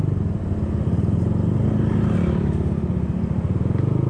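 Yamaha Aerox 155 scooter's single-cylinder engine running under way, a steady low, rapid pulsing with its pitch shifting slightly as the rider eases the throttle.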